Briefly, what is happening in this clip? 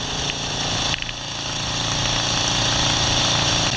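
1970 Harley-Davidson Ironhead Sportster V-twin running under way, with wind rushing over the microphone.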